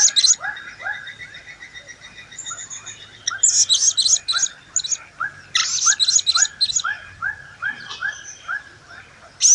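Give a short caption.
Blue-crowned hanging parrot calling.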